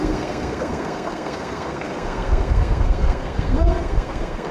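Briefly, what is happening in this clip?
Shallow gravel-bottomed creek flowing: a quiet, steady rush of running water.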